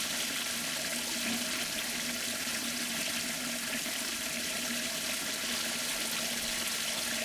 This is the sound of an old tankless toilet, ca. 1945, with a flushometer mechanism being forced to cycle water for an extended period of time after flushing. Recorded with a Zoom H1N and it's internal microphones.